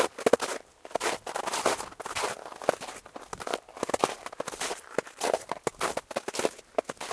Walking in snow.
field-recording, footsteps, snow